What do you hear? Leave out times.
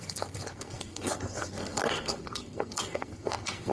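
Close-up mukbang eating sounds: chewing and crunching a mouthful of rice with crisp fried strands and mutton curry, many small crunches and wet mouth clicks.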